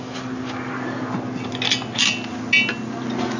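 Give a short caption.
Clinks and knocks of a cast-iron Dutch oven: the heavy lid going on and the wire bail handle rattling as the pot is lifted off the coals and set down.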